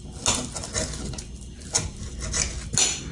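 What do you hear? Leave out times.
Knife and fork cutting a bone-in beef steak on a plate: a run of short scraping strokes as the blade saws through the meat and scrapes the plate.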